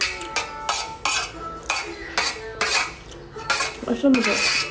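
Metal spoon scraping and clinking against a metal plate while scooping up khir, about two strokes a second.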